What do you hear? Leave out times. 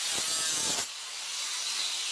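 Workshop sounds of hand-building.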